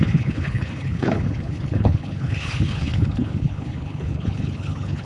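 Wind rumbling on the microphone over water sloshing around a small fishing boat, with a few light knocks.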